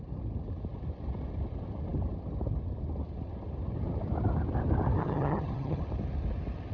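Car driving along a paved road, heard from inside the cabin: a steady low rumble of engine and tyres, swelling briefly just after halfway.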